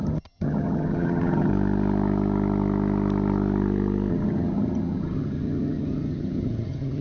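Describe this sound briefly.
2021 Honda Civic Hatchback Sport's 1.5-litre turbocharged four-cylinder engine idling steadily.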